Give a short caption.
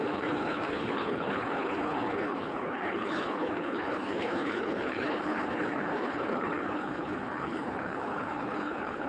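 The 1960 MGA 1600 Roadster's four-cylinder engine and exhaust giving a steady drone as the car drives around at low speed.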